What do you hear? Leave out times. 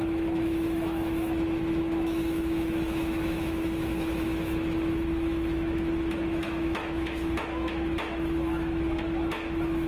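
Belt-driven drum sander running with a steady hum, powered through pulleys from a diesel engine, as a curved wooden chair-back slat is worked against the spinning sanding drum.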